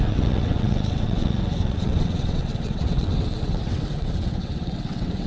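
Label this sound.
go-kart engine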